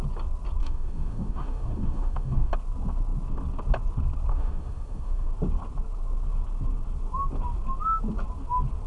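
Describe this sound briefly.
In-cabin sound of a Suzuki Jimny crawling over a rutted, muddy off-road track: steady low engine and drivetrain rumble with scattered knocks and rattles as it goes over bumps.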